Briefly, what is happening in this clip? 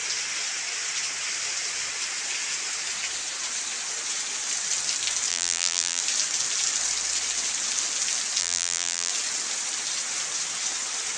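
Steady rain falling, an even hiss with no break.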